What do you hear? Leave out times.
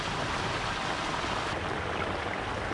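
Heavy rain falling steadily on clay roof tiles and leaves, with runoff pouring from the eaves and muddy water running along a concrete drainage channel.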